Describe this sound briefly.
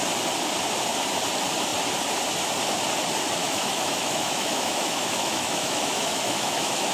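Rocky river rapids: water rushing over and between boulders in a steady, unbroken rush.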